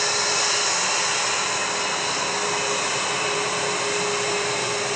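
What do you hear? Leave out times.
Lockheed F-22 Raptor's twin Pratt & Whitney F119 turbofans at taxi power: a loud, steady jet whine and rush of air.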